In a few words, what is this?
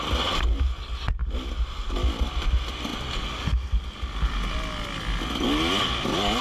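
dirt bike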